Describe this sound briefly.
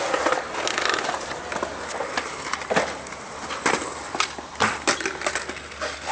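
Skateboard wheels rolling on concrete with a rushing sound.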